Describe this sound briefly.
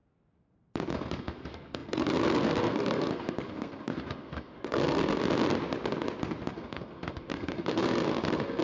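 Aerial fireworks display by Luigi Di Matteo Fireworks.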